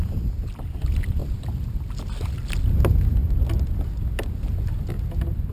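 Wind buffeting the microphone in a steady low rumble, with about half a dozen sharp splashes and knocks as a small fish thrashes at the surface beside a kayak and is scooped up in a landing net.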